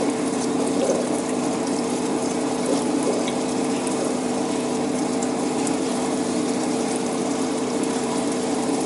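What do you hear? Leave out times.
Aquarium pump humming steadily, with water moving and a few faint pops.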